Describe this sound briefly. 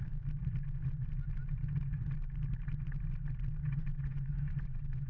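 Dog-drawn kart rolling over a gravel and snow track: a steady, loud low rumble from the wheels and frame that carries on unbroken.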